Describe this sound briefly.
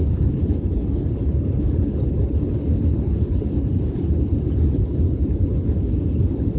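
Airbus A320 cabin noise heard from a window seat: a steady low rumble from the engines and the air rushing past the fuselage.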